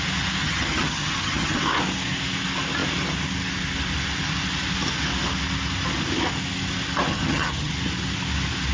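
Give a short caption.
Spatula stirring chunks of pumpkin, radish and chickpeas around a kadhai.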